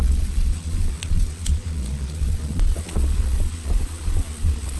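Wood fire burning hard in a masonry oven: a low, uneven fluttering rumble with a few sharp crackles and pops.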